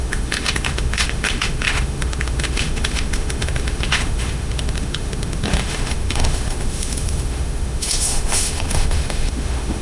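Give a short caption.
Pages of a paper sticker book being leafed through by hand, a long run of small papery clicks and flaps.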